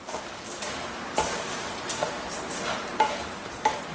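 A wooden spatula stir-fries raw rice grains in oil in a nonstick pan, making a steady rustling scrape with a light sizzle. The spatula knocks sharply against the pan a few times. The raw rice is being toasted in the oil over low heat so the grains soak it up before they go into the rice cooker.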